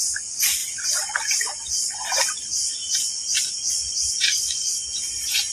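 A steady, high-pitched insect chorus, crickets trilling.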